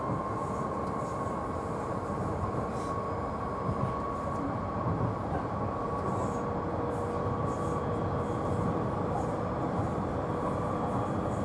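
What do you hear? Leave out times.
Docklands Light Railway train heard from inside the front car. Its electric traction motors whine.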